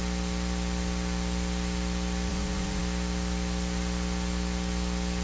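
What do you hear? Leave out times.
Steady electrical mains hum: a low hum with a buzzy stack of evenly spaced overtones over a constant hiss, unchanging, with no other sound heard over it.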